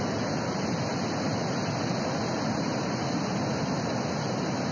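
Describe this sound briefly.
Loud, steady rush of muddy floodwater pouring over a dam weir and churning in the turbulent water below it. The river is in full flood, swollen by cyclone rain.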